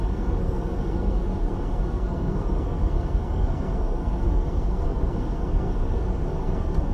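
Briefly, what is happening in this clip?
Steady low rumble of a car's engine and tyres on tarmac, heard from inside the cabin while driving, swelling slightly a couple of times, with a few faint clicks.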